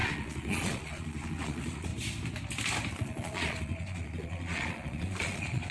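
Live mud crabs being handled and dropped into plastic crates, giving short clattering knocks every second or so, over a steady low engine-like hum.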